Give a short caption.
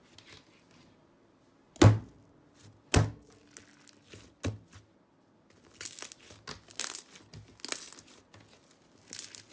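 Slime being poked, squeezed and stretched by hand in a plastic tub: sticky crackling and squelching, broken by a few sharp pops.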